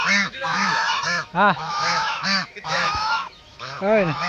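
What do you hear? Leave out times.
Domestic geese honking over and over in harsh, rasping calls, a defensive display by adults guarding their goslings.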